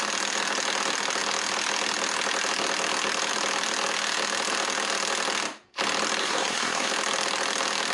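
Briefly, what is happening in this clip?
Cordless impact gun hammering hard as it drives in the centre bolt of a flywheel puller against a Suzuki SV1000's alternator rotor, which stays stuck on the nose of the crank.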